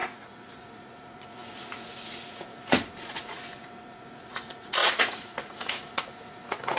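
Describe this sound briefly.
Clinks and knocks of a glass jar and plastic containers handled on a kitchen counter.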